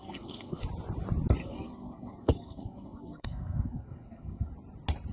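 A few sharp knocks from a kids' cricket game on a driveway, the loudest about one and a half seconds in and others about a second later and near the end, over low outdoor background noise.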